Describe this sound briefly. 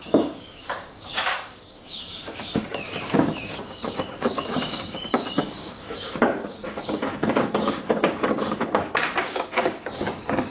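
Busy clicking, tapping and knocking of hands working a fender panel on a car, with birds chirping in the background.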